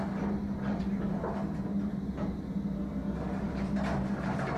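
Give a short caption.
Hyundai 180LC-7 excavator's diesel engine running steadily.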